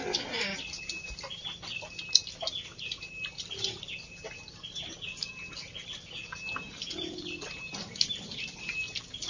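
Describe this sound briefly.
Native pig weanlings grunting now and then.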